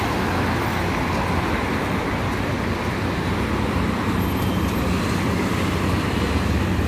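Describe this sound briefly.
Jaguar F-Type coupe's engine idling steadily, with no revving, mixed with passing road traffic.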